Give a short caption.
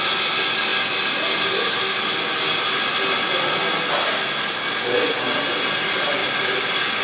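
RainbowAstro RST-135 harmonic-drive telescope mount slewing, carrying a Takahashi Mewlon-210: a steady high-pitched motor whine with a hiss.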